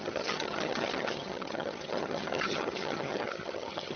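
Mountain bike riding down a rough, rocky trail: tyres crunching over stones and the bike rattling with many small knocks, with wind buffeting the microphone.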